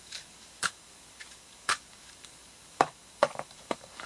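Trading cards being handled: a string of short, sharp clicks and snaps of card stock, sparse at first, then closer together and louder in the last second and a half.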